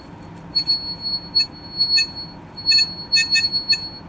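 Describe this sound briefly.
Handheld ultrasonic probe with its tip on a metal plate, giving off irregular high-pitched chirps and buzzes as it vibrates against the surface.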